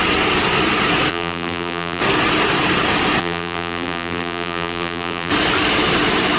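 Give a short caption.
Steady rushing hiss of hot water and steam while filter coffee brews.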